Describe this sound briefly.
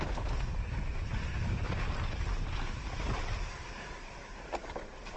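Downhill mountain bike on a rough trail: wind buffeting the microphone with a steady rumble, broken by several sharp knocks and rattles.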